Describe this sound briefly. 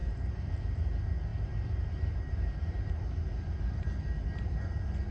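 Steady low rumble with a faint, steady high whine above it and no distinct events.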